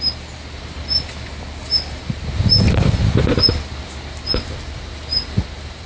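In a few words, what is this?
animal chirp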